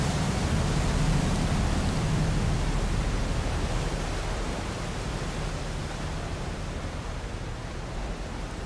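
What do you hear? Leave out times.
Canal express boat passing close, its engine running loud over the rush and splash of its wake.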